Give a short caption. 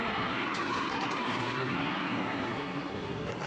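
Street traffic: a vehicle goes by.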